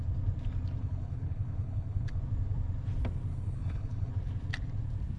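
Steady low rumble of a boat engine idling, with a few faint clicks scattered through.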